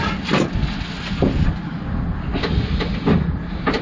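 A heavy starter motor dragged and shifted across a concrete driveway: low scraping with about five short knocks spaced through it.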